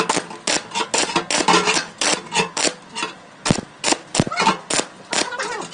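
Arc welding with a stick electrode: the rod is struck against the steel ring and mesh in a run of short, irregular crackling bursts, one quick tack weld after another.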